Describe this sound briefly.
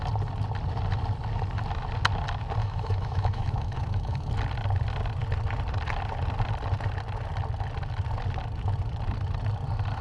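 Mountain bike rolling over a loose gravel track: tyres crunching on stones, with scattered sharp knocks and rattles from the bike, and a low wind rumble on the microphone.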